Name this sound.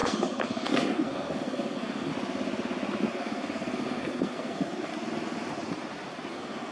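engine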